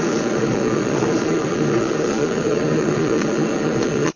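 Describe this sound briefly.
Steady test noise from a sound source in a box, muffled by a sheet of Otokui 5 sound-insulating material laid over it, which cuts the meter reading from 83.3 to about 70 dB(A). The noise is even.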